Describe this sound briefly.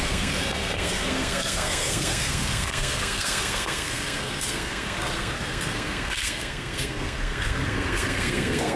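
Residential street ambience on a windy day.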